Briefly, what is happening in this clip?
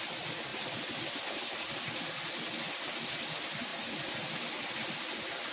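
Partly frozen waterfall, its water still pouring down behind and through the ice curtain in a steady, even rush.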